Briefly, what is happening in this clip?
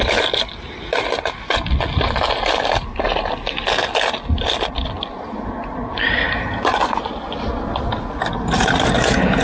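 Hard-bait fishing lures clattering and clicking against each other and a plastic tackle box as they are rummaged through: irregular sharp clicks and rattles.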